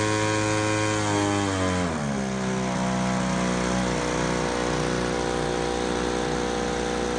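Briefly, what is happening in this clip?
A 52cc Turnigy single-cylinder two-stroke gasoline engine turning the propeller of a giant-scale RC Super Cub in a ground run-up before its first flight.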